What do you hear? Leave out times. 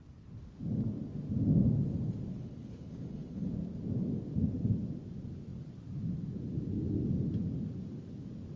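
Rolling thunder.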